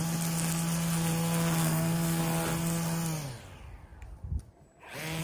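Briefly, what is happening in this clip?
EGO cordless electric string trimmer running at speed, a steady motor-and-line whine whose pitch dips briefly as it bites into grass, with occasional sharp ticks.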